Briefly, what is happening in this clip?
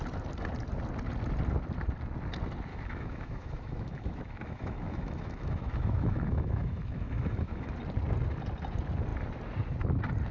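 Wind buffeting the microphone over the steady noise of a Specialized Kenevo mountain bike descending gravel and dirt trail: knobby tyres rolling on loose stones and the frame and drivetrain rattling.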